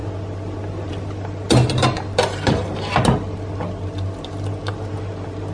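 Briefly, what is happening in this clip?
Metal ladle knocking and clinking against a stainless steel pot and a plate while boiled dumplings are scooped out of the water.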